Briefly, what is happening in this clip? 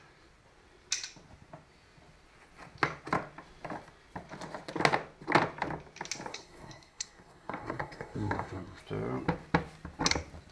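Scattered clicks and knocks of metal hose fittings, a braided high-pressure hose and a pressure regulator with gauge being handled and packed into a hard plastic carry case.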